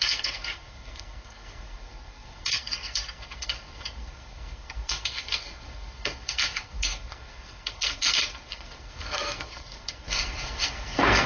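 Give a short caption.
Metal exhaust link pipe being worked onto a KTM Duke 390's exhaust header: faint scattered metal clinks and scrapes.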